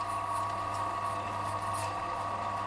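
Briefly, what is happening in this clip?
Small benchtop metal lathe running with a steady motor whine.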